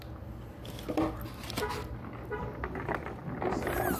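Handling noises from a plastic cup: a sharp knock about a second in, then sipping through a plastic straw near the end.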